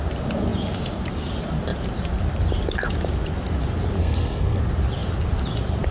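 Gray squirrel chewing and gnawing food close to the microphone: a run of small crunching clicks, busiest about two and a half seconds in, over a low steady rumble.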